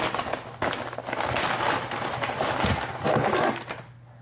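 Wrapping paper crinkling and rustling as it is folded and pressed around a present, with the loudest crinkle about three and a half seconds in before the rustling dies down.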